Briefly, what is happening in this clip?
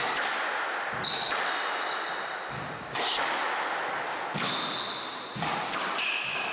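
Squash rally.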